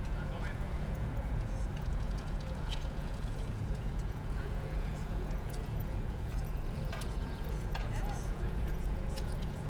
Berlin, Schiffbauerdamm, Government quarter, between buildings, river Spree, Sunday evening after the relaxation of Corona lockdown rules
(SD702, DPA4060)
Deutschland, 23 May 2021